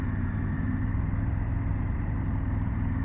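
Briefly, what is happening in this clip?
Triumph Tiger 900's three-cylinder engine running steadily under way at moderate speed, heard from the rider's seat with a rush of wind noise over it.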